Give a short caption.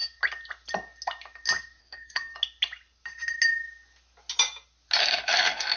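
A wooden spoon stirring and tapping inside a glass mason jar of coffee and sweetened condensed milk: light clicks and scrapes with a faint ringing from the glass.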